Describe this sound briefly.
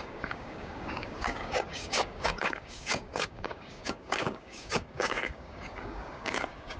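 Steel shovel blade digging into damp, clumpy beach sand: a string of irregular sharp scrapes and crunches as the blade bites in and lifts clods, over a steady background hiss.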